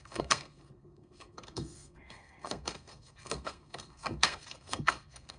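Tarot cards being shuffled by hand: an irregular run of light clicks and snaps as the cards slide and strike against each other.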